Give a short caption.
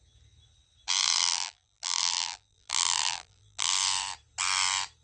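Green parakeet screeching over and over while it is held and cut free from netting.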